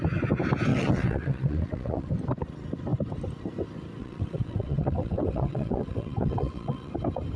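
Motorcycle riding at road speed, wind buffeting the microphone over the rumble of the bike and the road, with a louder rush of wind about a second in.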